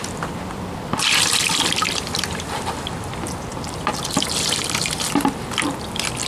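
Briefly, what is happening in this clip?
Water trickling and dripping from a plastic gold pan onto wet black sands in a tub as gold fines are rinsed out of the pan, in short splashy spells.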